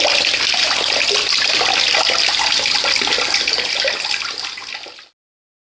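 Water trickling and splashing down a KoraFlex chimney flashing and roof tiles into the back gutter, a steady running sound that fades away just over four and a half seconds in.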